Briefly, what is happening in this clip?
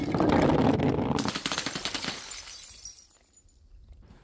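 Glass bottles and jars shattering in a series of separate crashes and clinks.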